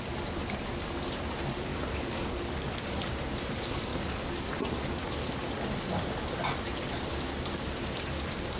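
Steady rain falling outside, a soft even hiss with a few faint drop ticks standing out, one about five seconds in and another a little before seven seconds.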